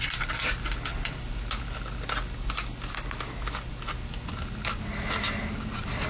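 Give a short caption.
Screwdriver backing out the belt-clip screws on a Kydex holster.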